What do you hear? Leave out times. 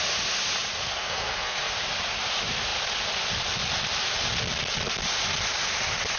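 Mountain waterfall pouring from a rock cleft and splashing onto the rocks below.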